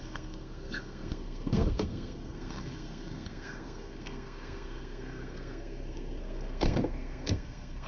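Car doors of a 2014 Mercedes-Benz C300 being worked: two pairs of sharp clunks, about one and a half seconds in and again near the end, over a steady low hum.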